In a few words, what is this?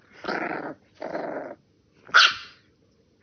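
dog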